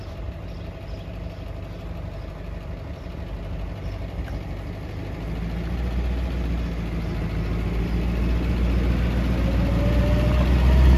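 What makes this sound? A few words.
tractor engine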